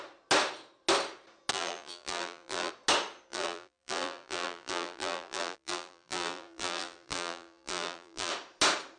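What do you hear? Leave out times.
Hammer striking a red-hot steel helmet edge on a steel stake.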